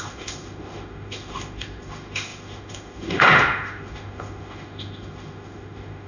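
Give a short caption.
People eating at a table: quiet chewing and many small clicks of chopsticks against ceramic bowls and plates.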